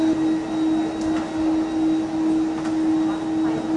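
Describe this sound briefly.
Canister vacuum cleaner running with a steady motor whine as it is worked over carpet.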